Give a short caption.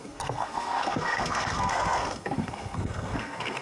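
Handling noise of a large red snapper held over a boat deck: irregular rustling with many small clicks and knocks that swell and fade, with water sloshing against the hull.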